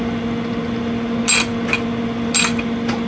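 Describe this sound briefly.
A steady, low-pitched electrical hum with overtones. A few short, sharp clicks stand out over it.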